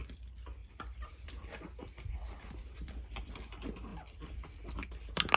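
Pug puppy moving about a bowl of milk on a wooden floor: scattered small clicks and soft puppy noises, with one sharper click about five seconds in.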